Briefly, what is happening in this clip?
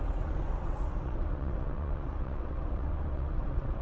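Steady engine and road noise inside the cabin of a Fiat Fiorino van cruising at highway speed, heavy in the low end.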